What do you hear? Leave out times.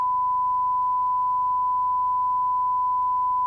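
Steady 1 kHz line-up reference tone, a single unbroken pure note, played with the colour-bar test signal at the head of a video tape.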